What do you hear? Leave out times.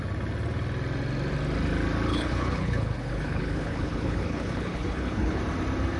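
Motorcycle engine pulling away and accelerating, its pitch rising and falling.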